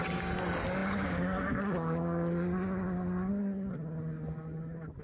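Rally car passing at speed. The engine note drops in pitch in two steps, about two and four seconds in, and fades away near the end.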